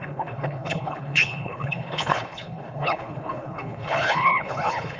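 Baby long-tailed macaque crying in short squealing calls that bend up and down in pitch, strongest between about four and four and a half seconds in. Scattered sharp clicks and rustles come with them, the loudest a single sharp click a little under one and a half seconds in.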